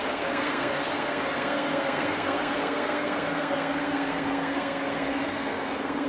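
Zamboni ice resurfacer running on the rink, a steady engine hum over a broad hiss.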